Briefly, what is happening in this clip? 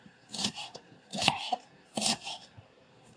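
Kitchen knife slicing an onion on a wooden cutting board.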